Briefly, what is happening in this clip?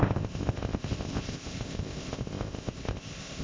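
Camera drone's propellers and motors humming steadily at a constant pitch, picked up by the camera on board.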